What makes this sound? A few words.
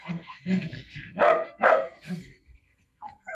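dog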